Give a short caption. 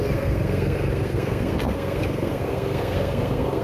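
An engine running steadily.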